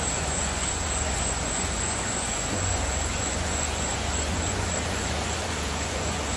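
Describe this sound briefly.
Shallow stream water trickling steadily over a low rumble.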